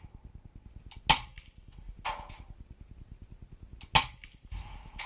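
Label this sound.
rifle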